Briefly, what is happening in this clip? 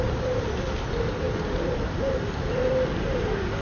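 A bird giving low, wavering calls, repeated almost without a break, over a steady low rumble.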